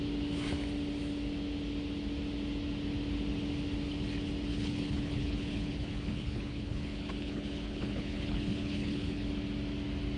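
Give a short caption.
Ryko Radius HT touchless car wash spraying water over the car, heard from inside the cabin: a steady hiss of spray on the glass over a constant machine hum.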